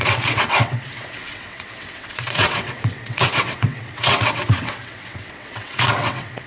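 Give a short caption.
Kitchen knife chopping fresh herbs on a wooden cutting board in irregular strokes.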